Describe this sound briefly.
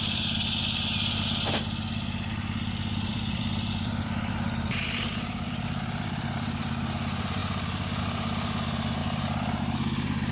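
An engine running steadily at a constant speed, a low even hum with no change in pitch, with a couple of faint clicks along the way.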